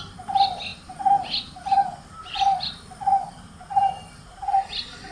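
A bird repeating one short low note at an even pace, about three notes every two seconds, with scattered higher chirps from small birds.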